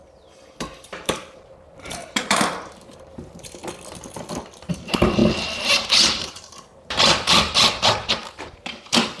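Clicks and taps of wires and an electrical receptacle being handled, then a cordless drill driving the receptacle's mounting screws into the wall box, with a run of sharp clicks about three a second near the end.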